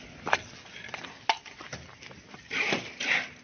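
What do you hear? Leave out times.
Plastering work: a mason's trowel clinks and knocks.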